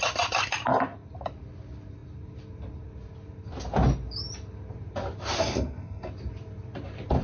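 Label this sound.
mixing bowl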